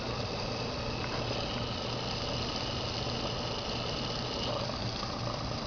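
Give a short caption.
Small pulse motor and generator running steadily on a supercapacitor, with no battery connected: a faint, even hiss with a low hum underneath.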